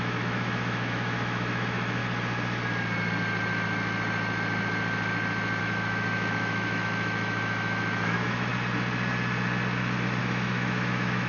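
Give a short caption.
Farm tractor's diesel engine ticking over quietly.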